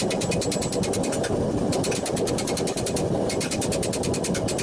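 Rapid light hammer taps on red-hot steel gauntlet plate, about nine a second with two short pauses: the gentle tapping used to tease the knuckles into shape. A steady low noise runs underneath.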